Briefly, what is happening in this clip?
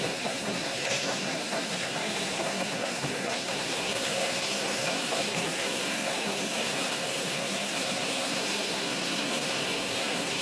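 Running cable extrusion line machinery: an even mechanical hiss with a faint steady hum.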